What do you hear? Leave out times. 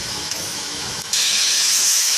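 Steam locomotive No. 564 standing with a steady hiss and low rumble.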